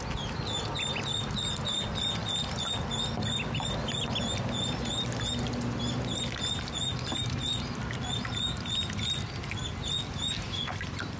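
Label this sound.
duckling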